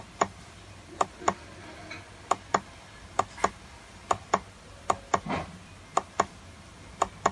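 Clicks from an HP laptop being worked to step through photos in a photo viewer. They come in quick double clicks, a press and a release, about one pair a second and at slightly uneven intervals.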